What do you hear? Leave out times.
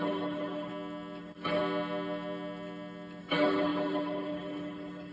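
Old pendulum wall clock's striking train hammering its gong.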